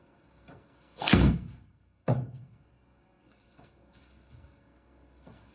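A golf driver striking a ball off a mat into an indoor simulator screen, giving a loud thud about a second in. A second, sharper knock follows about a second later.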